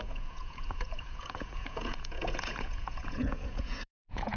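Water splashing and sloshing right at a waterproof camera held at the surface of a fast-flowing river, with many small knocks and rain falling on the water. The sound drops out for a moment near the end.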